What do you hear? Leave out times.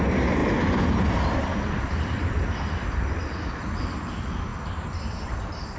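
Outdoor ambience.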